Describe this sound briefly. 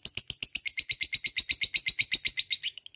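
Lovebird singing 'ngekek': long runs of very rapid, high chattering trill broken by short pauses.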